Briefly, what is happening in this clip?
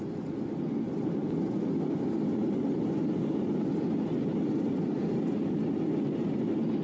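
Airliner turbofan engines and the runway roll, heard from inside the cabin as a loud, steady roar.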